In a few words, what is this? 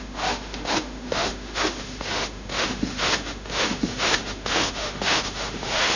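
hand brush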